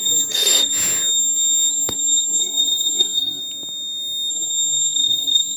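Piezo alarm buzzer on the board sounding one continuous high-pitched tone, signalling its over-temperature danger alert. A single sharp click about two seconds in.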